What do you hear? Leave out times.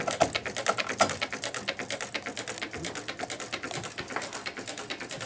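Meccano-built twin-cylinder Stirling engine running. Its displacers land at each end of their travel in a rapid, even clatter of clicks.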